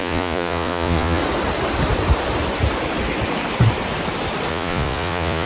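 Fast-flowing river rushing below a footbridge, a steady even rush of water. A few short low bumps on the microphone, the loudest about three and a half seconds in.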